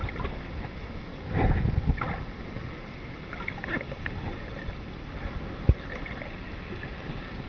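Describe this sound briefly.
Muffled underwater water noise through a GoPro's waterproof housing.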